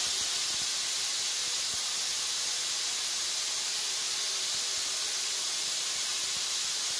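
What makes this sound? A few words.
electric drill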